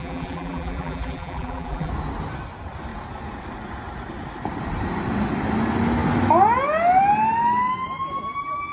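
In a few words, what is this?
siren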